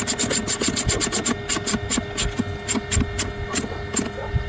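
Ratchet wrench clicking as the nut on a battery terminal clamp is tightened: rapid, even clicks that slow and grow sparser after about a second and a half.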